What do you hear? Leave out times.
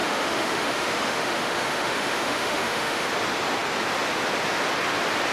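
Steady, even rushing hiss of background noise.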